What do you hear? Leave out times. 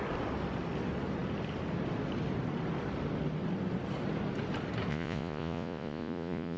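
A loud, steady rushing noise with no distinct events.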